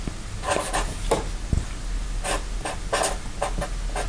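Marker pen writing on paper: a series of short, faint strokes at irregular spacing as characters are written.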